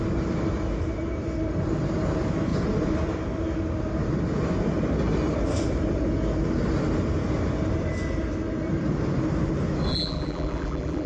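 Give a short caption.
Freight train of enclosed autorack cars rolling past: a steady rumble of steel wheels on rail with a constant hum and occasional clicks from wheels crossing rail joints.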